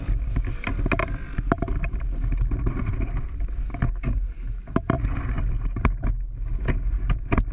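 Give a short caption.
Go-kart rolling slowly over a bumpy grass infield, a steady low rumble broken by frequent sharp knocks and rattles.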